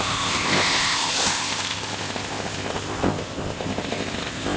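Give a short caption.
Citroën 2CV race cars' air-cooled flat-twin engines buzzing round a dirt track, their pitch rising and falling as the cars accelerate, lift and change gear through the bend.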